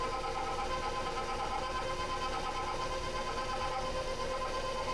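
KitchenAid Professional 600 stand mixer running steadily, its wire whip beating sugar and egg yolks in the steel bowl: a steady motor whine with a quick, even pulse.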